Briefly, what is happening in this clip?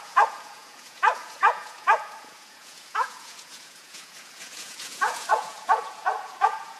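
Squirrel dog barking treed at a squirrel.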